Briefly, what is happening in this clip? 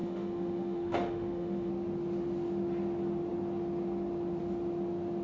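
Workshop dust extractor running with a steady hum.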